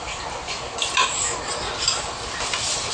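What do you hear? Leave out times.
Chopsticks clicking lightly against a metal wok and bowls while noodles are served and eaten: a few scattered sharp clicks.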